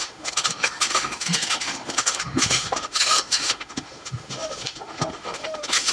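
Frequent, irregular knocks and clinks of split river stones and a mason's trowel as a stone foundation is laid in mortar.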